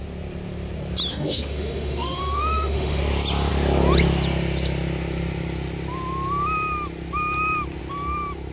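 Infant long-tailed macaque giving short, high-pitched whimpering calls, with a few sharp sweeping squeals in the first half and a run of four short calls in quick succession about six and a half seconds in.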